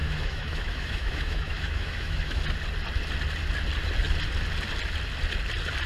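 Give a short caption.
A rigid inflatable boat under way: water rushing and spraying along the side of its tube, getting louder as the boat gathers speed, over the low steady hum of its engine.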